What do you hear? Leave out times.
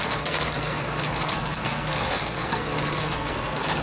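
Cemex ready-mix concrete truck's mixer drum turning, with a constant gritty crunching and clattering from the concrete churning inside, over a low hum of the drum drive that comes and goes.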